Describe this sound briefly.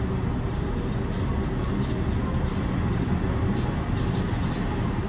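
Low, steady rumble of a Seoul Subway Line 3 train approaching through the tunnel.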